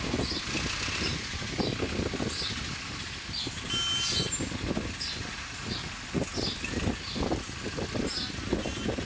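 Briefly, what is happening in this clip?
Steady rumble of tractor and truck engines running nearby, with a murmur of voices and scattered short knocks and clatter.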